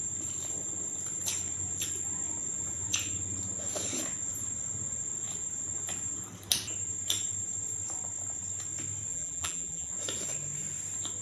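Eating by hand: fingers mixing rice on a steel plate and chewing, heard as scattered soft clicks, with one sharp click about six and a half seconds in. A steady high-pitched tone and a low hum run underneath.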